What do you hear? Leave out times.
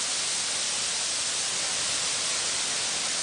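Steady, unbroken rush of falling water from the tall Kapuzbaşı waterfall.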